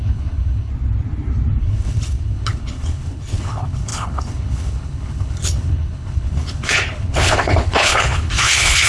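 Paper instruction booklet pages being turned and pressed flat by hand: soft scattered rustles, then louder paper rustling and rubbing in the last couple of seconds, over a low steady hum.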